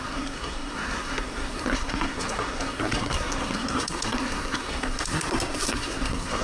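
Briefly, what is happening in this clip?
Mountain bike riding over a rocky trail: a steady low rumble of wind and rolling tyres, with a scatter of sharp clicks and knocks as the bike runs over stones.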